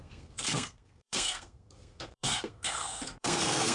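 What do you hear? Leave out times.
Milwaukee M12 Fuel cordless driver running as it drives screws into a drywall sheet: a few short bursts early.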